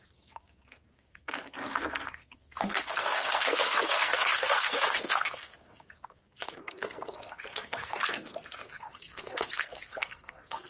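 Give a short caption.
Water sloshing and splashing in a large gold pan swirled through shallow river water, washing gravel and silt over the rim to concentrate gold. Irregular lighter sloshes.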